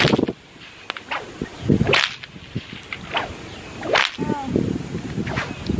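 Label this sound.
whip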